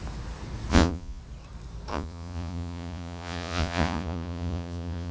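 A car door shutting with one sharp knock about half a second in, followed by lighter knocks and rustling as gear is handled, over a steady low rumble.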